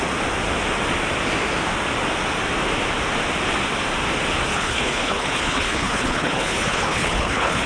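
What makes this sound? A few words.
ocean waves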